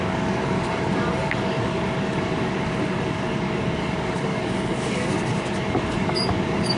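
Steady low rumble of a car idling with its window open, with a constant thin hum tone over it. There are a couple of small clicks and two short high beeps near the end.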